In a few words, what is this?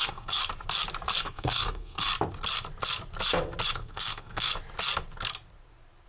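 ratchet wrench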